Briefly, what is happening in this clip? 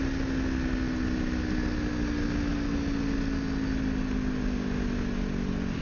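Kawasaki Ninja 400 parallel-twin engine running at road speed. Its note climbs slowly and drops sharply a few times, over a heavy low wind rumble on the helmet microphone.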